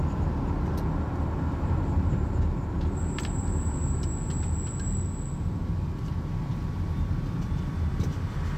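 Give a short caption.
Steady road and engine rumble heard from inside a car's cabin as it drives along a town street.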